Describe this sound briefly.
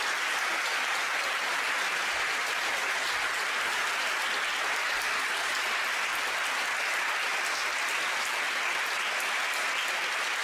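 Concert audience applauding steadily.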